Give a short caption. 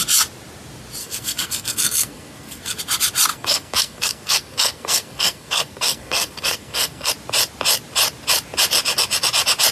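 Hand nail file rasping back and forth over long polygel extension nails to shape their edges and sides, in runs of quick strokes with short pauses between them.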